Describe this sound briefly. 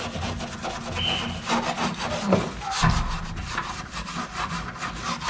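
Paintbrush scrubbing the bare sheet-metal inside of a car door to loosen grime, in quick back-and-forth rasping strokes.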